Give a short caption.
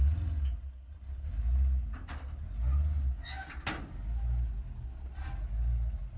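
Car engine running.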